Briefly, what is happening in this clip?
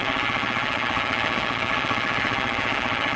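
Small engine of a motorized fishing boat running steadily, a fast, even chugging that holds at one speed throughout.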